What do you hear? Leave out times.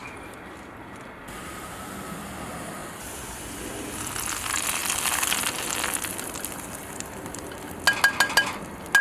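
Sliced onion frying in olive oil in a small pan: a steady sizzle with fine crackles.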